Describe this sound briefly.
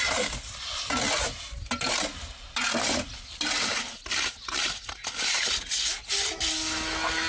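Irregular scraping and knocking from a steel trowel and metal mortar bowls as cement mortar is worked over a corrugated sheet-metal roof.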